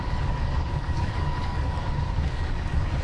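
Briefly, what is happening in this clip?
Steady running noise inside a locomotive cab on the move: a loud low rumble of the engine and wheels on the track.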